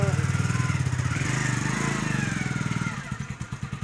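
Hero commuter motorcycle's single-cylinder four-stroke engine revving up, its pitch rising and falling over about three seconds as the bike moves off, then dropping back to an even idle near the end.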